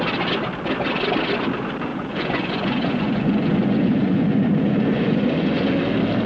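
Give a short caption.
Light aircraft engine running loudly, as for a takeoff.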